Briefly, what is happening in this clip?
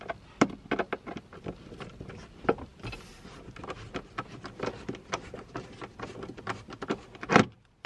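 Irregular clicks and taps of a hand screwdriver with a T20 bit being turned to back screws out of a car's sun visor mount, over a faint steady hum.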